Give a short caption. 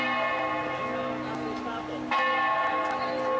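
Church bells of Florence Cathedral's bell tower, Giotto's Campanile, ringing loudly.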